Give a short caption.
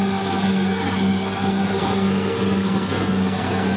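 Caterpillar D6R XL crawler bulldozer's diesel engine running steadily.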